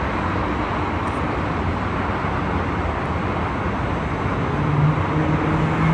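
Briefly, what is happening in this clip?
Steady noise of road traffic.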